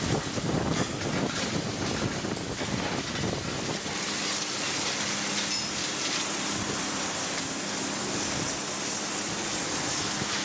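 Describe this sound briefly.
Demolition: a heavy machine's engine runs steadily while building material crunches, cracks and clatters as it is broken.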